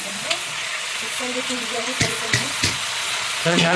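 Snails in their shells sizzling in hot oil with browned onions in a metal wok. A spatula stirs them, and the shells click against the pan several times.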